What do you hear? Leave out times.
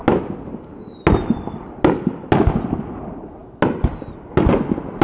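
Aerial fireworks going off in quick succession.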